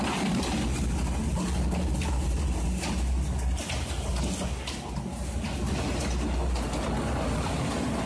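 Industrial plastic shredder chewing corrugated plastic pipe. Its motor and rotor make a heavy, steady drone, overlaid with irregular cracking and snapping as the pipe is torn apart, easing slightly midway.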